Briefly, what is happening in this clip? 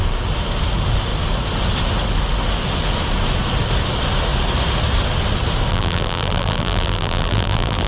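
Cabin noise inside a Volkswagen Caddy V 2.0 TDI van driving in heavy rain: steady rain on the roof and windscreen, tyres hissing on the wet road, and the diesel engine and road rumble underneath.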